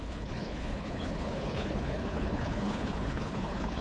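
Freight train cars, boxcars and covered hoppers, rolling past close by: a loud, steady rumble and rattle of wheels on the rails.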